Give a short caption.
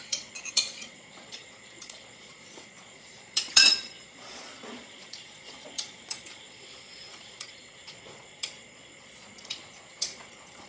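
Spoons and chopsticks clinking and scraping on ceramic plates and bowls as several people eat: irregular sharp clinks.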